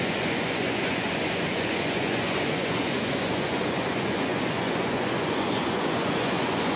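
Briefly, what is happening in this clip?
Shallow river water rushing steadily over rapids, an even, unbroken rush of flowing water.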